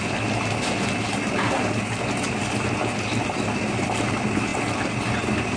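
Thick rice porridge bubbling at a rolling boil in a pot: a steady low bubbling with small pops.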